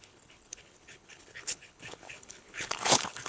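Chocolate Lab puppy trotting up a gravel track toward the microphone: quick crunching steps, faint at first and loud in the last second or so.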